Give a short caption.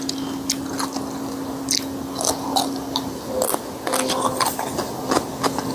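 Close-miked eating: chewing, with scattered mouth clicks and smacks, over a faint steady hum.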